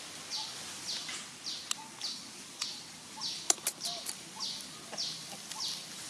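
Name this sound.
bird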